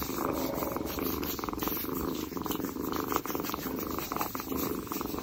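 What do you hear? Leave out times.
A kitten purring steadily while it is scratched on the head and behind the ear.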